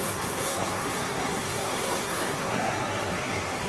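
Steady low background rumble, with faint high chirps near the middle.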